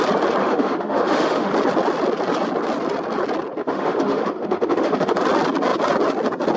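Wind gusting and buffeting the microphone: a steady, rough rushing noise that swells and dips.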